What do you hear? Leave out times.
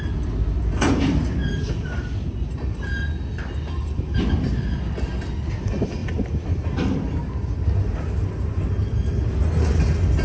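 Loaded freight train of open-top hopper cars rolling through a road grade crossing: a steady low rumble of the wheels, with clicks as they cross the rail joints and brief high wheel squeals now and then.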